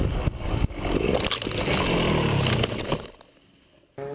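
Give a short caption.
Motorcycle crashing off the road into brush.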